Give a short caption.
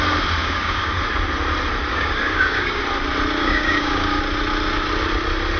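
Go-kart engine heard from on board at racing speed: its pitch climbs steadily through the straights and drops as the kart lifts off for corners, several times over, over a heavy low rumble.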